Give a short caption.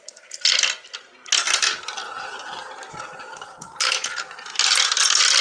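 Glass marbles rolling and rattling around the plastic funnels of a toy marble run, with clattering clicks as they drop through and hit the pieces.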